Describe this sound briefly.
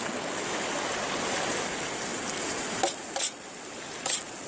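Rushing river water, a steady hiss, stepping abruptly louder or quieter a few times.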